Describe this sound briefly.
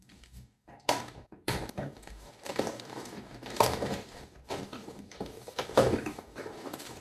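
Cardboard box and packaging being handled: irregular knocks, scrapes and clicks from the box flaps and inserts, with the plastic wrap rustling as the truck is lifted out.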